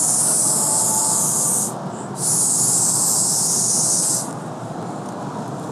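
Bark Art blow pen blown by mouth, spraying a mist of dye onto a dog's coat: two hissing bursts of about two seconds each with a short break between.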